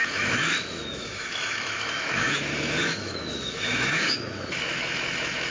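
Ford 6.0L Powerstroke V8 turbo diesel revving up several times, its reconditioned Garrett turbo whistling high above the engine. The whistle climbs with each pull and slides steadily down near the end as the revs fall away.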